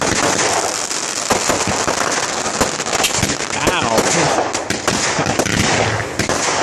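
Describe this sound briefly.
Backyard consumer fireworks finale: many shots fired in quick succession, sharp launch pops and bursts over a near-continuous hiss of crackling effects, with only brief lulls between volleys.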